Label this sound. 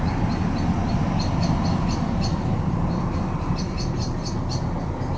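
bird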